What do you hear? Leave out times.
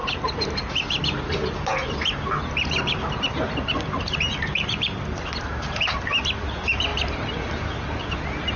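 A group of ducklings peeping, many short high-pitched calls in quick succession.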